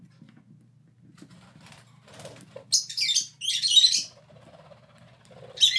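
A lovebird tearing at a paper wallpaper border with its beak: three short bursts of ripping, two close together about two and a half seconds in and one about five and a half seconds in, over faint scratching. This is how a hen lovebird strips paper for nesting material.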